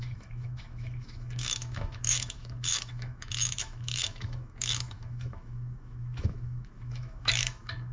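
Socket ratchet wrench clicking in short strokes as a spark plug is screwed back into a Honda GCV190 engine's cylinder head: a run of about six strokes about one and a half seconds in, then two more near the end.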